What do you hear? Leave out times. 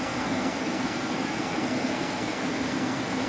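Steady cabin noise inside a Boeing 767-300 airliner on approach: the jet engines and rushing air give an even drone with a low hum, unchanging throughout.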